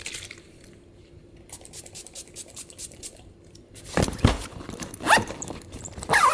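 Items being packed into a nylon backpack: faint rustling and small clicks, then from about four seconds in several louder knocks and scrapes as plastic containers are dropped in and the fabric is shifted.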